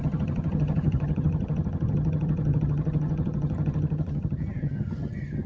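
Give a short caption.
Small sailing boat's engine running steadily with a fast, even throb.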